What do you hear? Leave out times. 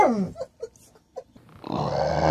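German shepherd 'talking'.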